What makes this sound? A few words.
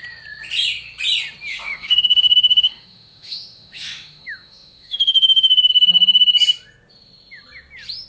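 songbird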